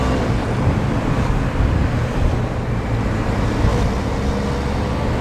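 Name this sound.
traffic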